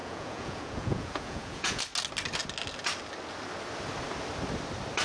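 Airsoft BBs fired from a Tokyo Marui SPAS-12 spring shotgun striking a paper target in a pellet-trap box: sharp clicks and taps in two volleys, a scattered cluster about one and a half to three seconds in and two loud snaps near the end.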